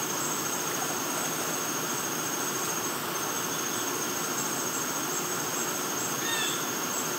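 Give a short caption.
Steady chorus of insects trilling.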